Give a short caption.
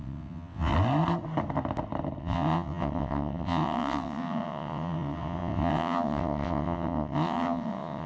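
BMW M2 (F87) turbocharged straight-six breathing through an MG Motorsport aftermarket exhaust, revved repeatedly at standstill.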